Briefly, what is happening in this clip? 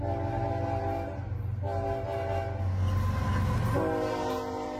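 A diesel locomotive's multi-chime air horn sounds a series of blasts over a low engine rumble.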